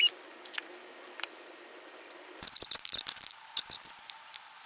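Squeeze bottle of white glue squeaking and sputtering as it is squeezed empty, glue and air forced out of the nozzle in short, high-pitched bursts. A few small ones come at the start, the loudest cluster a little past halfway, then scattered squeaks.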